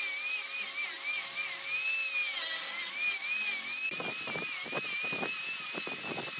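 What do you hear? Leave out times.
Handheld electric angle grinder run against the wood of a turned ebony vase, a high whine that wavers up and down as it is pressed into the surface, over a steady hiss of abrasion.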